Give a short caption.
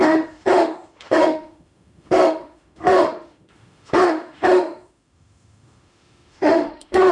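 Dogs barking angrily.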